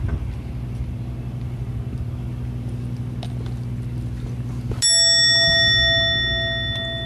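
A single bell-like ding, struck once about two-thirds of the way in and ringing out as it fades over about three seconds, over a steady low hum.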